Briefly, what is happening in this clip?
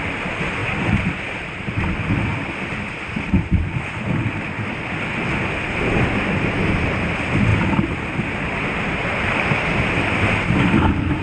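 Ocean surf surging and breaking around a sea kayak among rocks: a steady rush of white water with a few sudden louder splashes, and wind rumbling on the microphone.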